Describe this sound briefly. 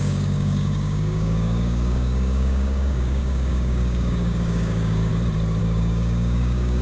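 Sport motorcycle engine heard from the rider's position, rising and falling in pitch several times as the bike speeds up and rolls off the throttle in stop-and-go traffic.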